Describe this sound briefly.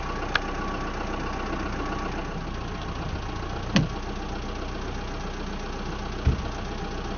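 Car engine running with a steady hum, heard from inside the vehicle, with about five short sharp knocks at irregular intervals.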